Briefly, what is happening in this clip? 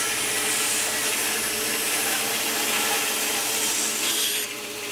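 Band saw slicing a thin piece off the front and back of pine drawer blocks, the blade cutting steadily with a wavering pitch.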